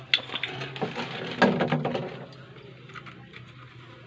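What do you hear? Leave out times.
Light, scattered clicks and taps of an empty plastic water bottle being lifted out of a jar of liquid and handled.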